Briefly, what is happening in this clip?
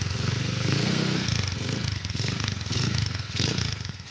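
Yamaha scooter engine running cold through an aftermarket "chicken pipe" exhaust.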